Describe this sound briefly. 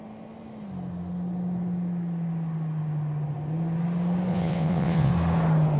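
2015 Subaru WRX with a CVT and Mishimoto intake.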